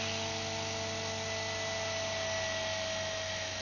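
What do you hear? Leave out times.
Blade 300X RC helicopter's 440H brushless electric motor and rotor head spooling up.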